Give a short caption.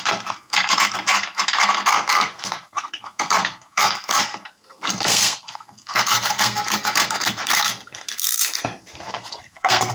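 Utility knife blade cutting and scraping through skateboard grip tape along the edge of the deck, in irregular stop-and-start rasping strokes.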